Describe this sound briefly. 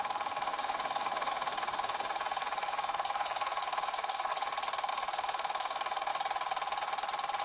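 Two toy live-steam stationary engines with oscillating cylinders running steadily, a fast, even mechanical beat with a steady tone over it.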